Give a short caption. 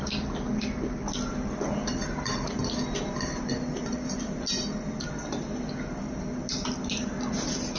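Close-up eating sounds: chewing and wet mouth clicks while rice and chicken are eaten by hand, with fingers working the food around a ceramic plate.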